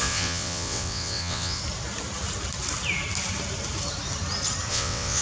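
Outdoor ambience with an animal call that sweeps down in pitch and then holds briefly, repeated about every three seconds. Short high chirps and faint scattered ticks sound between the calls over a steady low background rumble.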